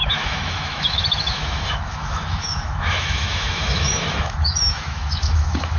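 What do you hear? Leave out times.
Long breaths blown into a smouldering tinder bundle to coax a flint-and-steel ember into flame: a rushing breath noise repeated several times with short pauses between blows. Small birds chirp now and then in the background.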